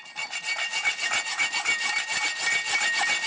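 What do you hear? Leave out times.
Hacksaw blade sawing through a padlock's case-hardened steel shackle in steady back-and-forth strokes, a metallic rasp with a ringing edge.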